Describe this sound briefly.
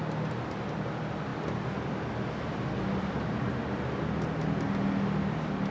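Steady traffic-like background noise with a low hum that comes and goes, and a few faint ticks now and then.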